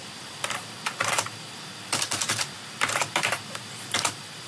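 Computer keyboard typing in short bursts of a few keystrokes, with brief pauses between the bursts.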